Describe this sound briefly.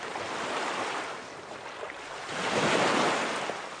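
Ocean surf.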